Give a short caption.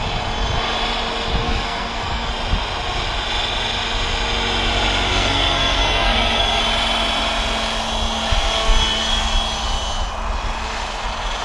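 Logo 700 electric RC helicopter flying: a steady whine from its motor and rotor blades that shifts in pitch as it manoeuvres. Wind buffets the microphone underneath.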